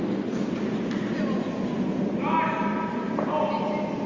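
A curling stone rumbling as it runs down the ice, with brooms sweeping. About two-thirds of the way through comes a long, held, flat-pitched shout, a curler's sweeping call.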